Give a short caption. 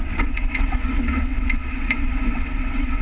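Sailing catamaran under way: a steady rush of wind buffeting the hull-mounted camera and water streaming past the hulls, with a constant low hum and occasional faint ticks.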